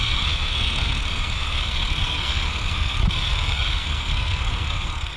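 Small motorcycle engine running steadily as the canopied motorcycle carries several riders along a road, with road and wind noise. One sharp knock about three seconds in, and the sound fades out near the end.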